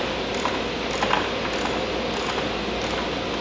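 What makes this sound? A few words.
ratchet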